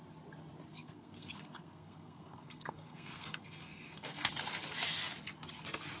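A person chewing food close to the microphone, faint small clicks of eating, with a brief louder rustling noise about four and a half seconds in.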